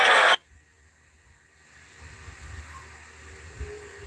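Basketball game broadcast audio cutting off abruptly about half a second in, followed by dead silence and then only a faint low background noise: the live stream dropping out.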